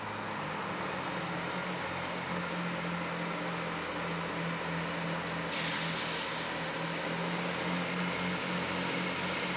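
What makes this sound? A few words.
diesel train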